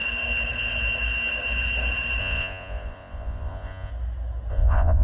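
A steady, high-pitched horn tone held for about two and a half seconds, over the low hum of the rink. Near the end comes a quick run of knocks and scrapes from the camera being handled.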